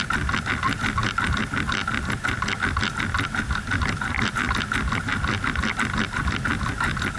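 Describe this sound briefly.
Outboard motor of a trolling boat heard underwater: a dense, rapid ticking over a steady whine.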